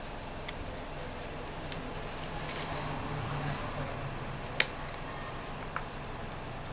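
A few sharp plastic clicks as picks pry along the seam of a Samsung Galaxy Tab A tablet's case, the loudest about four seconds in, over a steady background hum.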